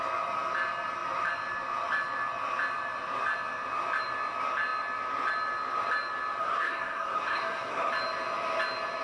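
O scale model train running past: a steady whine, with a regular click about every two-thirds of a second as the cars roll over the track.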